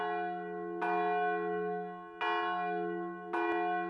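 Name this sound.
bell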